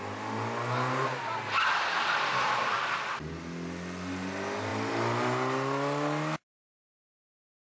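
A car engine running and accelerating, its pitch climbing through the second half, with a rush of road noise about two seconds in. The sound cuts off suddenly about six and a half seconds in.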